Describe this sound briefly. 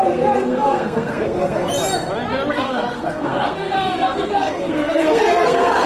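Many voices talking and calling out over one another: a pack of press photographers shouting for the posing actors' attention.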